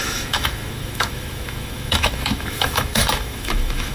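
Keystrokes on a computer keyboard: scattered single taps, then a quicker run of several keys between about two and three seconds in, the loudest coming just after the three-second mark.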